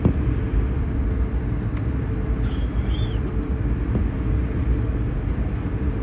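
Steady low rumble of a jet airliner taxiing, heard from inside the passenger cabin, with a light click near the start.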